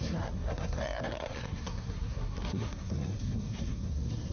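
Clear plastic wrap crinkling and a cardboard end cap rustling as they are handled and pulled off a packaged work light: a run of small irregular crackles and ticks, busiest in the first second or so. Under them runs a steady low rumble.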